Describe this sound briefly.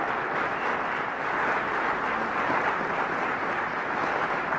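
Audience applauding: a steady stretch of clapping from a seated crowd.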